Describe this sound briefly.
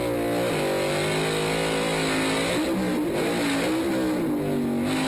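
Off-road truck's engine revving up and down again and again under throttle, over a steady rushing noise of wind and dirt.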